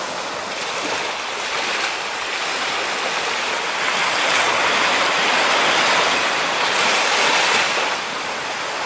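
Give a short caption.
Ocean surf: waves breaking and washing back.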